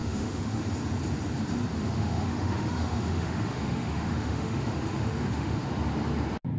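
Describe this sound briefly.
A KiHa 75 diesel railcar running into a station, its noise building. After a sudden cut, the same railcar is heard from just behind the driver's cab, its Cummins diesel engines pulling hard with a steady low hum that slowly rises in pitch as it accelerates.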